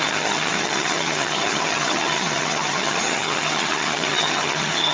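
Spring water running steadily, an even rushing sound. A few faint, short high chirps come in near the end.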